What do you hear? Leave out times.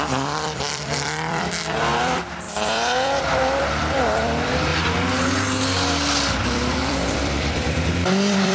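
Lada car engines revving hard as the cars drift on snow, the engine note climbing and falling again and again.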